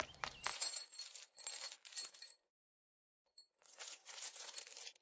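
A small metal chain with hooks clinking and jingling as it is picked up and handled, in two spells of about two seconds each, after a few light clicks at the start.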